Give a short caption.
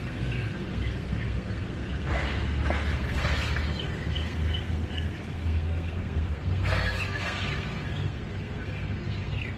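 A shrike (pentet) singing on and on in short chirping notes and twittering phrases.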